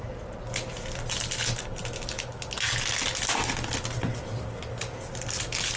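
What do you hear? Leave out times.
Foil wrappers of trading card packs crinkling as they are opened and the cards handled, in irregular bursts of rustling, over a low steady hum.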